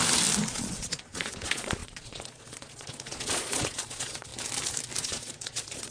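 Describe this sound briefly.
Cross-stitch kit packages in plastic sleeves crinkling and rustling as they are handled, with many small clicks.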